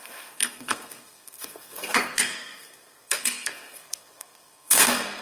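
Hand tools on a stripped-down manual gearbox: a socket and T-bar being worked on the shaft nuts, giving several sharp metallic clanks and short rattles. The loudest and longest comes about four and a half seconds in.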